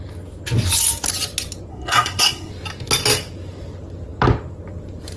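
Open jars and their plastic lids being handled and set down on a plastic cutting board: a brief scuff about half a second in, then several sharp clicks and knocks of jar and lid against the board and counter.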